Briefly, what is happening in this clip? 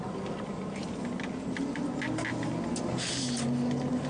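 Low steady hum inside a car, with scattered light clicks and a brief rustle of handling food containers and utensils while eating.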